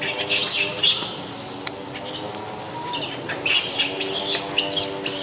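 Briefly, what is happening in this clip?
High, quick chirping calls from animals in the tree canopy, in two bursts.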